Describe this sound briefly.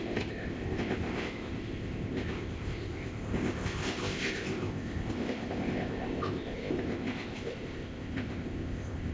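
Freight train cars (boxcars, covered hoppers and tank cars) rolling steadily past at close range: a continuous heavy rumble with the clickety-clack of wheelsets over rail joints and a faint high wheel squeal now and then.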